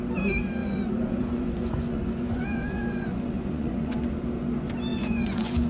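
Cats meowing: three meows about two seconds apart, each falling in pitch, over a steady low hum.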